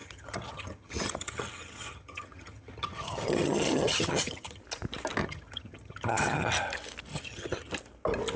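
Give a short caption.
Several people eating blue crab stew at a table: chewing, biting and sucking on crab pieces with scattered small clicks and crunches.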